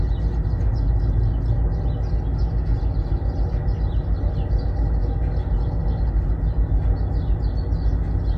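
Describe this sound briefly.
Many short chirps from small birds, coming in quick runs, over a steady low rumble that is the loudest thing throughout.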